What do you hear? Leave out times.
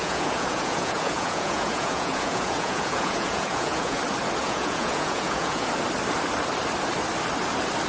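A small waterfall splashing into a rocky stream, with the stream rushing over the rocks: steady, unbroken water noise with no change in level.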